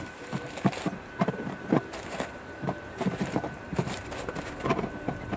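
Aluminium drink cans being stacked by hand into a portable fridge: light, irregular clinks and knocks as cans touch each other and the fridge's plastic liner.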